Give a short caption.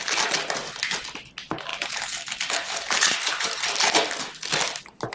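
Foil wrappers of Bowman Draft Jumbo baseball card packs crinkling and tearing as packs are opened and handled.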